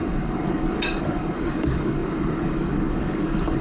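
A quiet room with a faint steady hum, broken by three light clinks: about a second in, just before two seconds, and near the end.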